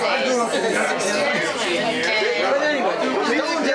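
Several people talking over one another: steady, loud chatter of voices with no single speaker clear.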